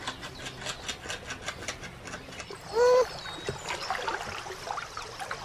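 A beaver gnawing a stick, a rapid run of faint clicking bites at about five a second. About two and a half seconds in, a short loud animal call with a falling end.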